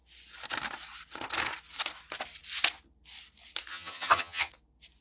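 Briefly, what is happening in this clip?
Paper pages being leafed through and handled, rustling and crinkling in short, irregular bursts.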